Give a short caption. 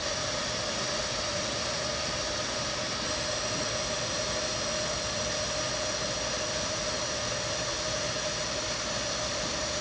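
DC TIG welding arc on thin stainless steel at 45 amps from an Everlast PowerTIG 255 EXT, burning steadily as a continuous even hiss with a faint steady tone.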